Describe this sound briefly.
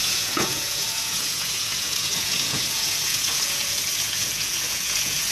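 Beef steak searing in a hot cast-iron skillet: a steady, high sizzle of fat and juices.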